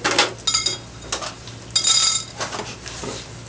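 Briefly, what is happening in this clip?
A homemade noisemaker, a metal can with small hard objects inside, shaken in several short rattling bursts with a metallic ring, to test whether a baby turns to high-pitched sound.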